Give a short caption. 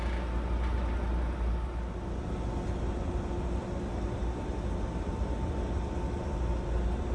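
Steady low drone inside a 209-500 series commuter car standing at a stop, with a thin steady whine from its onboard equipment.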